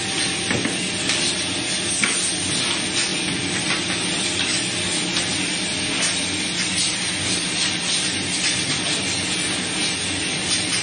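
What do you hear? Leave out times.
A plywood veneer paving line and its electric motors running steadily in a factory, a constant hum under a dense hiss. Frequent light clacks come through as wooden veneer strips are handled on the conveyor.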